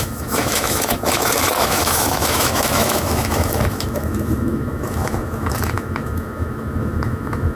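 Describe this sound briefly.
Paper lining a fried-chicken basket crinkling and rustling as the chicken is handled, with sharp crackles. It comes in three stretches.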